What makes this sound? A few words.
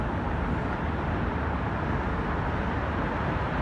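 traffic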